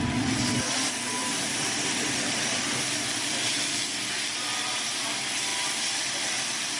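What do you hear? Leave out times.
Thinly sliced pork belly sizzling on a hot tabletop Korean BBQ grill plate, a steady loud hiss.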